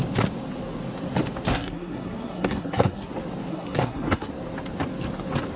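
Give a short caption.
Automatic tunnel car wash heard from inside the car: a steady rush of water and soap spray on the body.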